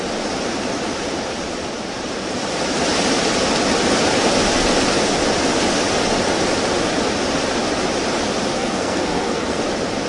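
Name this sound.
wind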